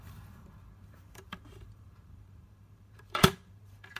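Plastic lid of a Brita filter jug being handled and pressed into place: a couple of faint ticks, then one sharp snap about three and a half seconds in.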